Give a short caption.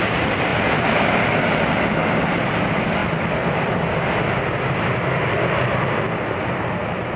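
Ilyushin Il-76 freighter's four turbofan engines at takeoff power as it rolls out and climbs away.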